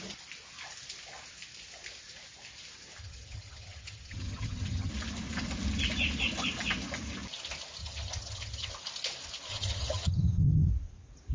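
Thin waterfall trickling and dripping into a shallow rock pool, a steady fine splashing, with a quick run of about five bird notes about five and a half seconds in. Near the end it cuts abruptly to low rumbling gusts of wind buffeting the microphone.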